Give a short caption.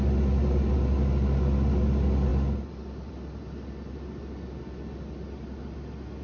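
Steady, loud low engine drone heard inside the cabin of a military plane in flight.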